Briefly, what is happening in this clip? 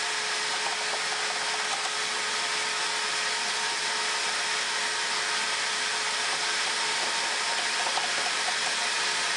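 Vacuum cleaner running steadily as its hose nozzle sucks dust and debris out of an opened vacuum's brush housing: a rushing hiss with a faint steady whine.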